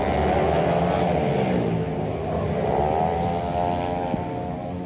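Racing automatic scooter engines, open 130cc class, running hard as the riders pass through a corner. The engine notes glide down and back up, rising sharply about three seconds in, and grow fainter as the pack pulls away.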